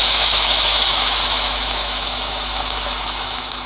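Water poured into a hot pan of oil-fried vermicelli, hissing and sizzling as it hits the hot oil; the hiss slowly dies away.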